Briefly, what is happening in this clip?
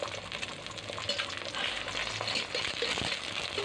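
Egg frying in hot oil in a stainless steel pan: a steady sizzle with many small crackles and pops.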